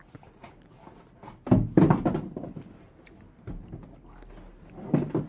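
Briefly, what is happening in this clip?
Cardboard box and packing insert being handled while a plastic multicooker is lifted out of it.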